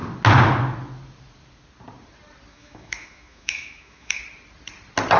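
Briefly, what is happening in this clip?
Sean nós dance steps in reel time: hard-soled shoes striking a wooden floor in a quick rhythmic pattern of taps and stamps, each strike trailing off in the room's echo.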